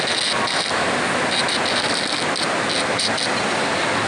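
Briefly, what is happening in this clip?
Steady background noise of a large indoor shopping mall, with repeated bursts of short scratching clicks, handling noise of fingers brushing the phone near its microphone, a few times over the stretch.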